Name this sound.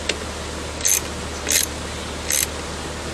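ratchet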